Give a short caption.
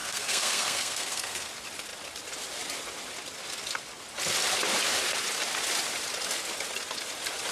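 Leafy branches and brush rustling, with twigs crackling, as a person pushes through dense forest undergrowth.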